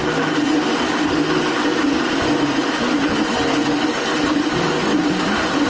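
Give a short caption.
Vertical bandsaw cutting through a bent metal exhaust tube, a steady grinding rasp as the tube is fed into the blade.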